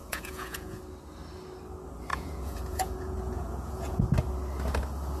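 Small clicks and knocks of belongings being handled and put down inside a car, with a heavier thump about three-quarters of the way through, over a steady low rumble.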